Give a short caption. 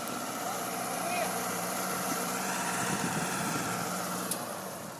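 ACE tractor's diesel engine running steadily while hitched to two disc harrows.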